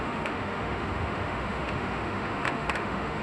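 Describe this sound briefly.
Irregular light metallic clicks as a brass radiator pressure cap on an Isuzu diesel pump engine is turned and seated, over a steady background rush of noise.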